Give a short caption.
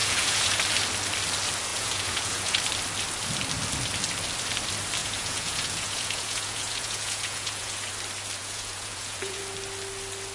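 Heavy rain falling steadily, a dense even patter that slowly grows quieter.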